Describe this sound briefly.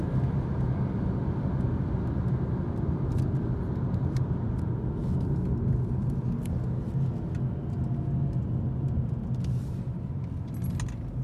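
BMW 325d's 3.0-litre M57 straight-six diesel heard from inside the cabin, running steadily and easing off as the car slows.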